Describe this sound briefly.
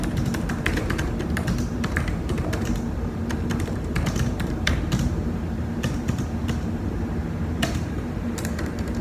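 Computer keyboard typing: a continuous run of key clicks at an uneven pace, over a steady low hum.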